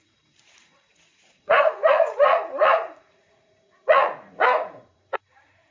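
Animal calls, loud and short: a run of four quick calls, a pause of about a second, then two more, followed by a single short sharp click.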